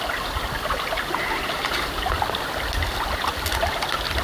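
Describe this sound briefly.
Shallow creek water trickling and babbling steadily, with a few light clicks of twigs and kindling being handled.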